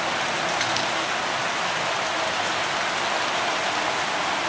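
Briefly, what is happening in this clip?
Steady rain falling, an even constant hiss with a few slightly louder drop ticks now and then.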